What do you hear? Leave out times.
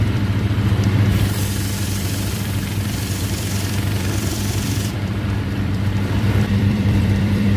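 Wood lathe running with a steady motor hum while a hand-held gouge cuts the spinning wooden blank, giving a hiss of shavings that starts and stops several times as the tool is pressed in and eased off.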